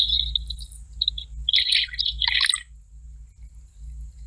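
A cricket's steady trill fades out in the first half second, then a bird gives a quick cluster of chirps about two seconds in, over a faint low rumble.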